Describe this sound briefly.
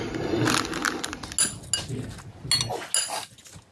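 Metal spoon and food clinking and knocking on a ceramic dinner plate as watermelon wedges and wrap halves are set onto it: an irregular series of sharp clinks.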